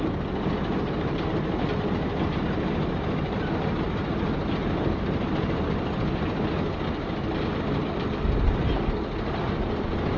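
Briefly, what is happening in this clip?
Small diesel brewery shunting locomotive moving a goods van slowly through the yard, its engine running steadily with the wagons rumbling along the track.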